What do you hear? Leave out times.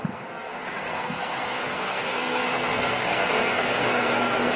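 Electric multiple-unit local train passing on the rails, wheels running over the track.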